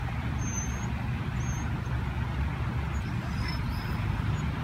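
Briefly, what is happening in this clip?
Steady low rumble of distant city traffic.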